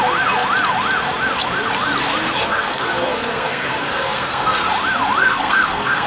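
Emergency vehicle siren in a fast yelp, its pitch rising and falling about three times a second. It drops away briefly around the middle and then comes back, over a steady background hiss.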